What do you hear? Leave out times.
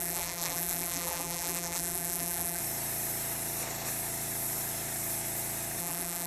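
Sandblaster spraying abrasive onto a steel truck door: a loud, steady rushing hiss of air and sand, over a steady motor hum.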